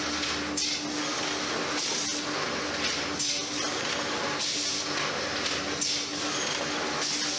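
ZDJ-1000 automatic board-slotting machine running and cutting grooves in stacked board, with a steady hum and a hiss that swells about every second and a half as it works through its cycle.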